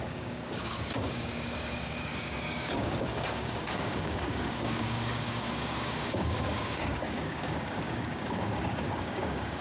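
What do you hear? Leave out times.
Rear-loader garbage trucks working a collection route.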